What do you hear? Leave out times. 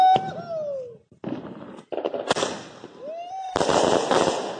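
Fireworks going off.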